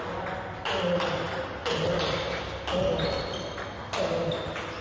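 Table tennis forehand rally: a celluloid-type ball is struck by a Butterfly Fan Zhendong ALC blade with Dignics 09C rubber and bounces on the table, giving sharp knocks about once a second.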